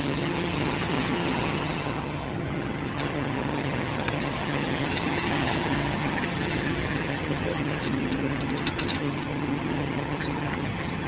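A cat crunching dry kibble from a metal bowl, heard as scattered faint clicks and clinks over a steady low rumble.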